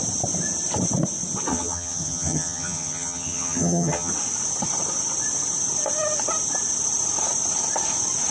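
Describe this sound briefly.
Steady, high-pitched chorus of forest insects, unbroken throughout. Scattered knocks and rustles of footsteps and handholds on fallen logs and undergrowth sound over it.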